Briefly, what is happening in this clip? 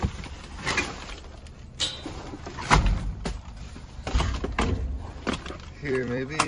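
Handheld grabber tool clicking, knocking and scraping as it picks through bagged trash, cardboard and newspaper in a dumpster.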